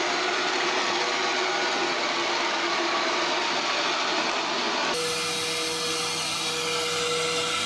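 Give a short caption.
A vacuum cleaner running with a steady whine whose pitch wavers slightly as it is run over a cat's fur.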